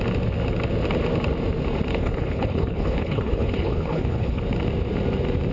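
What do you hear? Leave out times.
ATV engine running while riding.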